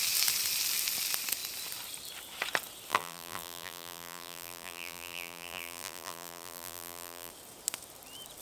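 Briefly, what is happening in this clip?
Steak sizzling in oil on a skillet over a wood campfire, with the fire crackling in sharp pops.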